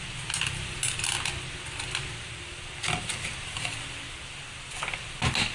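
Scattered light clicks and taps of thin wooden sticks and small plastic bottles being handled and set on a cutting mat, with a louder cluster of knocks near the end as the bottles are put down.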